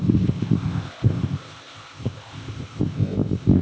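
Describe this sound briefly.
An 18-inch Maspion industrial fan running, a steady rush of moving air.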